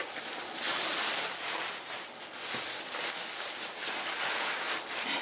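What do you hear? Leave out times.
Bubble wrap and plastic wrapping crinkling and rustling as it is pulled off by hand, a crackling noise that swells and fades several times.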